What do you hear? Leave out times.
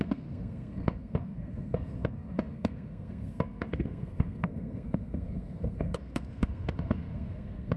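Aerial fireworks display in full barrage: a rapid, unbroken run of sharp cracks and pops over a constant low rumble of shell bursts.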